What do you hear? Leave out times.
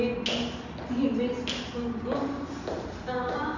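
Sneakers stepping, tapping and shuffling on a wooden studio floor during a dance routine, over a woman's voice with sustained pitched notes.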